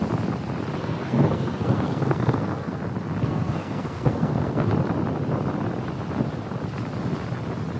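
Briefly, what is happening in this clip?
Ocean surf breaking and washing up the sand, with wind buffeting the microphone.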